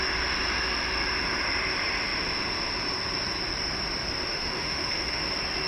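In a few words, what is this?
jet airliner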